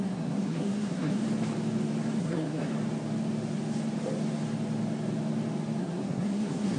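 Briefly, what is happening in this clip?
A steady low hum in a quiet room, even throughout.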